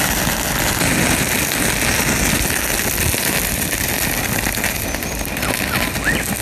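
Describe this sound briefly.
Oily eel chunks grilling over a small camping gas stove's flame: a steady sizzle with many sharp crackles and pops.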